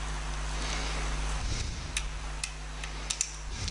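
Steady electrical mains hum over a hiss, with a few light clicks from crocodile clips being fastened to the rheostat terminals during circuit wiring.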